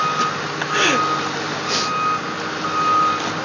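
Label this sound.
reversing alarm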